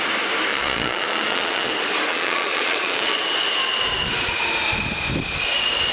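R160-series New York City subway train pulling into an underground station alongside the platform, its wheels squealing in high-pitched tones from about two and a half seconds in. Low thuds from the wheels on the track come about half a second in and again near the end.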